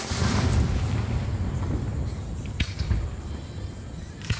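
Aerial firework shells bursting: a sharp bang right at the start, trailing off over about a second, then two more single bangs about three and four and a half seconds in.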